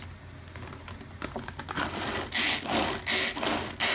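Starfrit manual food chopper working onion: a few light clicks as it is handled, then from about two and a half seconds in, a rhythmic run of loud rattling chopping strokes, about one every 0.7 seconds.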